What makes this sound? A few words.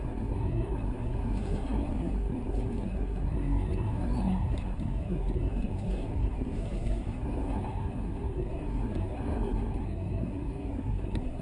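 car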